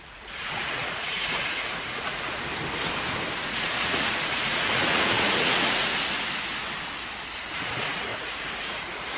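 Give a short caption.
Sound of ocean surf.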